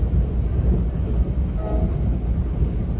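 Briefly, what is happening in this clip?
NJ Transit train running with a steady low rumble, heard from inside a passenger coach.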